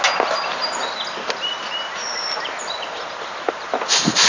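A few light clicks as the gauge-hose fitting is worked at a mini-split outdoor unit's refrigerant service port, then, about four seconds in, a short, loud hiss of refrigerant escaping as the hose is unscrewed from the port. Birds chirp in the background.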